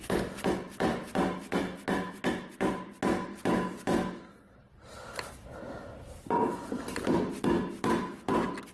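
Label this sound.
angle grinder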